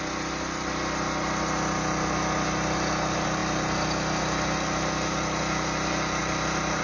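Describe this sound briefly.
The 6.5 hp petrol engine of a hydraulic log splitter running steadily.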